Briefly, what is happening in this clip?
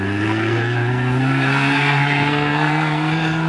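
Rally car engine at hard throttle.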